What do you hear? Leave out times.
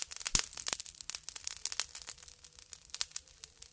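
Wood fire crackling, with many irregular sharp pops.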